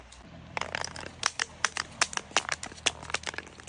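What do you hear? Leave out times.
Glass bottles and jars tumbling down concrete steps, clinking and knocking against the edges over and over, with glass breaking.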